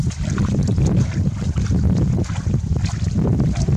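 Wind buffeting the microphone, a loud steady low rumble, with scattered light rustling as a mesh hand net is dragged through grass and shallow water.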